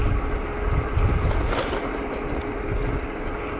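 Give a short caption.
Riding noise on a bicycle along a busy road: wind rumbling on the microphone and traffic going by, with a steady faint hum underneath.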